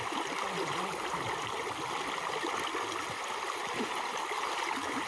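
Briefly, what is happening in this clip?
Shallow mountain stream running over a pebble riffle.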